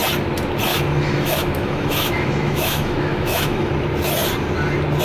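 Hand vegetable peeler scraping the skin off a bottle gourd (lauki), short rasping strokes about one and a half a second, about nine in all. A faint steady low hum runs underneath.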